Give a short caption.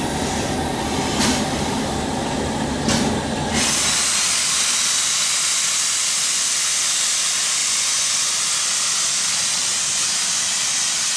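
LMS Royal Scot class 4-6-0 steam locomotive No. 46100 moving slowly with steam escaping at its cylinders, with a few clanks.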